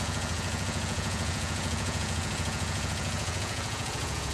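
Small gasoline engine of a 24-volt generator running steadily at about 2100 rpm, working a little harder under a load that has risen to 15 amps.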